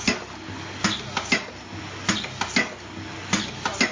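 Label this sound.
punch press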